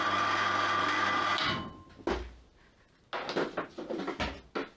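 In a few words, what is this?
electric hoist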